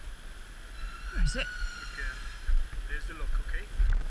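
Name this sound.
footsteps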